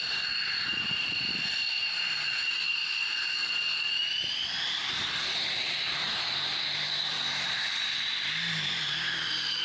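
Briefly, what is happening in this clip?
F-15D's twin Pratt & Whitney F100 turbofan engines running at taxi power, a loud steady jet whine over a rush of exhaust.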